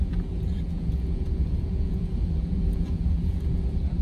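Cabin noise inside an Airbus A320 by a window seat: a steady low rumble of the running jet engines and the airframe, with a faint steady hum over it.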